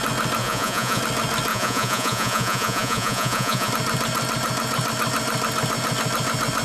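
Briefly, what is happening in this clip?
Bernina 117-K sewing machine sewing at a steady speed.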